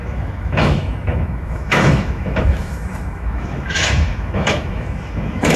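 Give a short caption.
Hinged top panels of an H.P. Jackson Waltzer fairground ride being pushed up into place by hand, clanking and banging.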